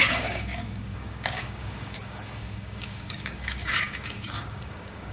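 Utensils clinking and tapping against dishes. There is a sharp clink with a short ring near the start, another tap about a second later, and a quick run of clinks in the second half.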